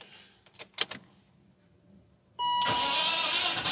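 A few clicks from the ignition key and switchgear, then about two and a half seconds in a chime from the BMW E39 instrument cluster and the starter cranking the petrol inline-six with a steady rhythm. The engine cranks but does not fire.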